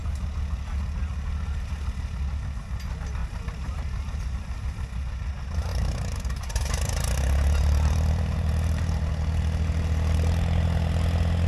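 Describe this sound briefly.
Farmall tractor engine running at a low, steady speed.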